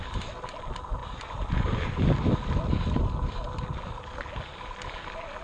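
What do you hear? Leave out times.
Mountain bike riding up a rocky dirt trail, heard from a camera on the bike.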